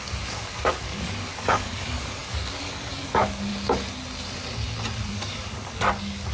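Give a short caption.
Wooden spatula stirring a grated coconut and sugar mixture in a nonstick frying pan, knocking lightly against the pan at irregular intervals over a faint sizzle as the coconut toffee mixture cooks.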